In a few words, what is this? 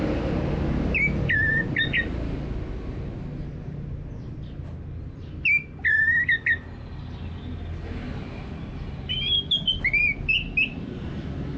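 thrush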